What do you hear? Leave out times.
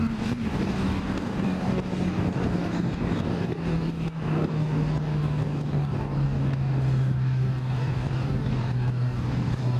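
Honda motorcycle engine running under way, with wind rushing over the bike.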